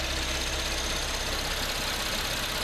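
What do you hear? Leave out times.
2012 Cadillac SRX's 3.6-litre direct-injection V6 idling steadily while warming up after a cold start from standing overnight.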